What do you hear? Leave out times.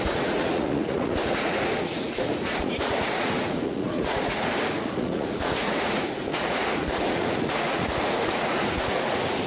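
Aerial fireworks bursting in a loud, unbroken barrage of bangs and crackling.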